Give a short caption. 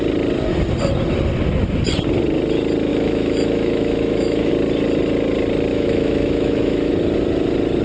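Racing kart engine at full race pace, heard onboard.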